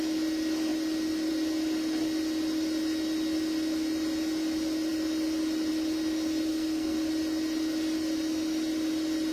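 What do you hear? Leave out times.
Bee vacuum motor running with a steady, unchanging hum as its hose is used to suck bees off exposed honeycomb.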